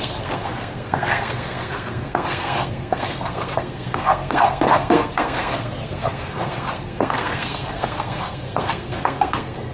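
Bamboo spatula scraping and knocking against a non-stick frying pan while quickly stirring foaming honeycomb toffee (dalgona) just after the baking soda has gone in: irregular scrapes and taps, busiest a few seconds in and again near the end.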